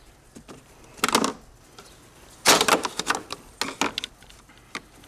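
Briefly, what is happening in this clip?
A hand pushing and flexing a plastic under-hood panel.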